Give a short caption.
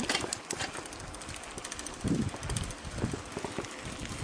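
Wind buffeting the microphone of a camera riding on a mountain bike, over the rumble of tyres rolling on asphalt.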